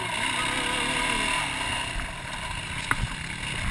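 Off-road motorcycle engine running, its revs wavering up and down, with a sharp knock about three seconds in.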